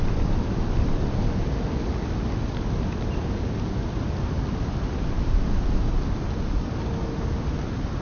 ivy leaves fluttering in the wind
the city, the country & me: january 3, 2014